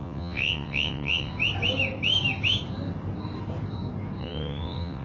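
Caged songbird singing: a quick run of about eight repeated arched chirps, then after a pause a single rising whistled note.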